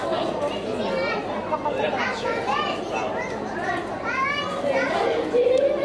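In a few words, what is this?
children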